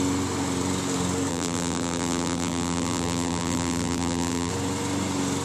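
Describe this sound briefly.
Craftsman walk-behind gas lawn mower running steadily as it is pushed through long grass, about 10 inches tall in places, cutting without clogging.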